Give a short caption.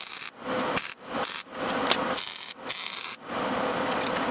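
Small steel parts clinking and rattling against a square steel tube as a quick-release bar clamp is worked and chain sprockets on bolts are handled, with many sharp ticks over a steady hum.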